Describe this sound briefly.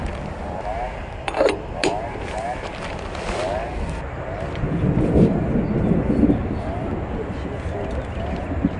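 Outdoor ambience with a few sharp clicks and knocks.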